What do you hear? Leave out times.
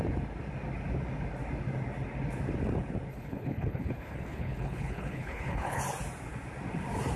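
Steady road and engine rumble heard from inside a car's cabin at highway speed.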